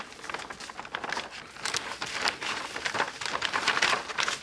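Clear plastic bag crinkling and rustling as it is handled, with a slab of raw pork belly inside, in a dense run of small irregular crackles.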